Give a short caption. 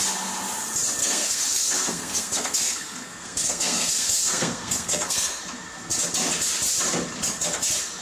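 GGS-110A plastic ampoule filling and sealing machine running, with repeated bursts of air hiss from its pneumatic cylinders over clicks and knocks from the mechanism.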